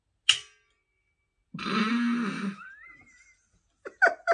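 A beer cap gun fires with one sharp snap about half a second in, launching the bottle cap astray. A loud startled exclamation follows, then a man's laughter near the end.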